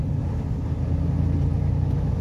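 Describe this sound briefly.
Steady low engine and road noise heard from inside a vehicle's cab while driving, the engine note drifting a little up and down in pitch.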